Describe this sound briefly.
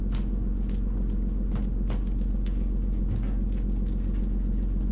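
A fishing boat's engine runs with a steady deep hum. Irregular sharp slaps and knocks are heard throughout as hooked skipjack tuna are flung from the poles onto the wet steel deck.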